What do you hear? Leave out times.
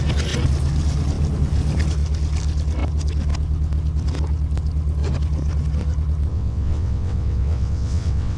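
A fishing boat's engine running steadily with an even low drone, with scattered light clicks and knocks over it.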